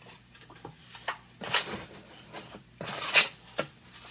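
Tan crinkled packing paper rustling and crackling as it is handled and pulled from a box, loudest about two seconds in and again just after three seconds, with a few light taps before.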